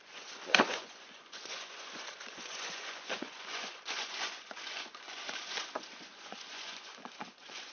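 Plastic wrapping and a fabric carry bag rustling and crinkling as a packed air mattress is pulled out and handled, with a sharp snap about half a second in.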